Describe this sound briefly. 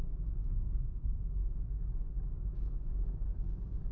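Steady low cabin rumble of a Tata Altroz iTurbo's 1.2-litre three-cylinder turbo petrol engine and tyres, driving at about 30 km/h in fifth gear, the engine turning slowly at low revs.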